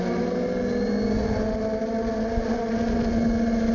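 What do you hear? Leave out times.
Steadidrone multirotor's electric motors and propellers humming steadily, picked up by the GoPro riding on the drone.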